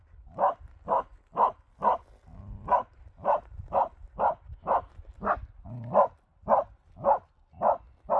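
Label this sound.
dog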